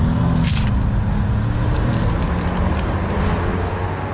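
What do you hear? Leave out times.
An engine running steadily with a low hum that wavers slightly in pitch.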